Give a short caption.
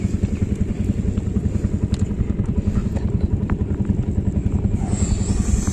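A small engine running steadily with a rapid, even chug.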